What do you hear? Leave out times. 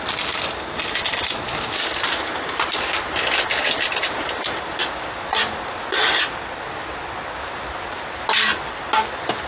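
A utensil clinking and scraping against a stainless steel pot as instant noodles are stirred in simmering water, in quick irregular clicks.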